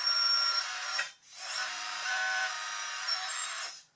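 Hydraulic pump of a Kabolite K966 RC wheel loader whining as the bucket and lift arm are worked, in two spells about a second and two seconds long with a short break between.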